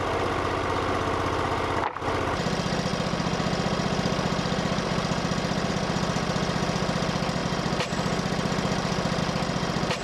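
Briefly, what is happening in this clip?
Portable band sawmill's V-twin gasoline engine running steadily.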